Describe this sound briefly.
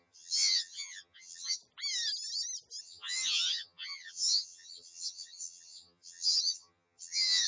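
Sunbird lure recording: a busy, noisy stream of rapid, high-pitched chirps and twittering trills from sunbirds, broken by a few short lulls.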